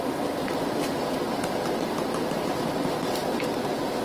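Spice jar of ground cinnamon being shaken over bread in a foil pan: faint, irregular small ticks and taps over a steady background hiss.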